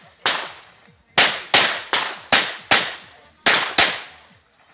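Handgun fired rapidly in a practical-shooting course of fire: about ten sharp shots in pairs and quick strings, each with a short echoing tail. A pause of about a second comes near the end.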